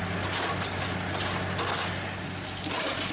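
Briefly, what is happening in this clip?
A steady low mechanical hum.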